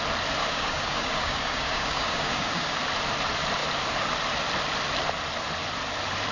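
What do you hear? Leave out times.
Shallow rocky stream running over a riffle: a steady rush of water.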